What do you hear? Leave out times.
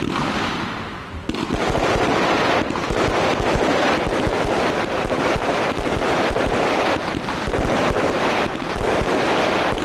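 Lesli 'Midnight Special' firework battery (cake) firing.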